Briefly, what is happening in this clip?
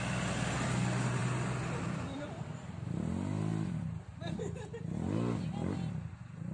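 Small motor scooter engine revving up and easing off as it is ridden past, its pitch rising and falling repeatedly.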